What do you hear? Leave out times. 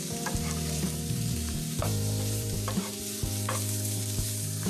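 Chopped cabbage frying and sizzling in a pan while a wooden spatula stirs and scrapes through it, with frequent short clicks of the spatula against the pan.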